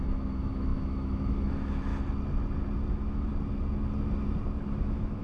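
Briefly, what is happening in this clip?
Triumph Tiger 800's three-cylinder engine running at a steady cruise, with wind and road rumble.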